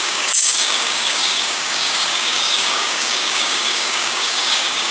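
A single sharp click about half a second in as a locking-plier hand seamer is clamped down onto a polystyrene strip. Faint high chirping runs under it against a steady low background hiss.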